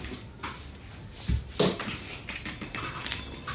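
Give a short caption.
A cat at play, batting a small ball and scrambling across a hard floor and bedding: scattered knocks, scuffs and rustling.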